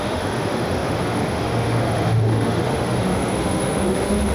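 Heavy rain pouring down on a city street, a dense steady hiss. About two seconds in, a low vehicle engine hum comes in and grows louder toward the end.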